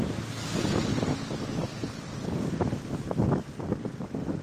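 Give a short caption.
Wind buffeting the microphone on a moving vehicle, in gusts, over a steady rush of road and engine noise.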